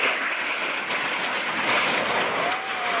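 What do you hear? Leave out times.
Jet engine noise from USAF Thunderbirds F-16 Fighting Falcons passing overhead, loud and steady.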